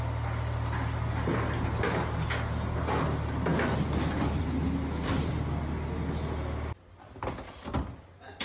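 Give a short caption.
Industrial rack oven running with a steady low hum, started from its control panel.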